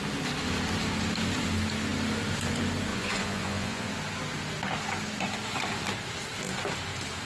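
Plastic toy fire truck being taken out of its cardboard box packaging: scraping and handling noise as its plastic retaining fasteners are worked loose, then a quick run of sharp plastic clicks and knocks as the truck is lifted out and set down, starting about five seconds in.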